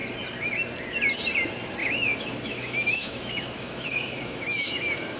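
Insects and birds: a steady, high-pitched insect drone with short chirping bird notes over it, and three louder bird calls at even intervals.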